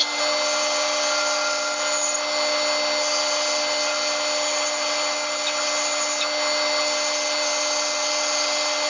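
Bandsaw starting up and running steadily with a constant hum and whine while a thin piece of poplar is cut on it.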